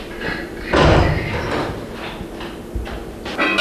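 A wooden door bangs shut about a second in. Near the end, a metal pot lid clanks and rings briefly as it is lifted off a stainless steel cooking pot.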